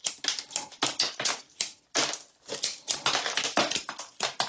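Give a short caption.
A root rake scratching through a European hornbeam's bonsai root ball, a rapid run of scratches and ticks of the tines on soil and roots as the compacted root mass is teased apart little by little.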